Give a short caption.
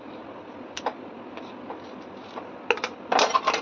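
Scissors snipping the string tied around a banana-leaf-wrapped roasted pomfret.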